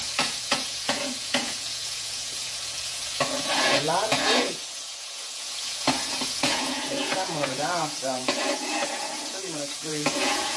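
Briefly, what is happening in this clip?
Beef burger patties sizzling as they fry on a stovetop griddle pan, a steady hiss broken by frequent short clicks and scrapes against the pan as they are handled.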